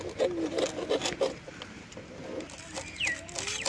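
Short scrapes and crunchy clicks as thin green stalks are pushed through the soft, fibrous wall of a banana-trunk section, mostly in the first second and a half, then quieter handling.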